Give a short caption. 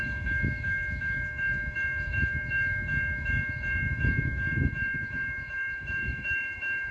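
A train horn blows loud over the rumble of a passing train.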